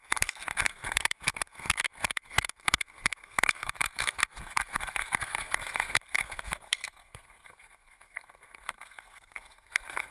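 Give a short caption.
GoPro camera rattling and knocking in its loose mount on a whippet's back as the dog moves, a fast, irregular clatter with rubbing noise.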